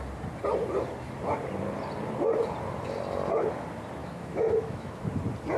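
A dog barking repeatedly, short barks about once a second.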